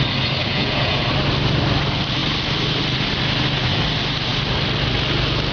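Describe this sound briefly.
A vehicle's engine drone, steady and unchanging, under a constant rush of wind and road noise, heard from on board as it drives along.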